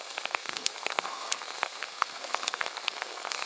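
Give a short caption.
Heavy rain falling on a lake's surface: a steady hiss with many sharp taps of drops landing close by.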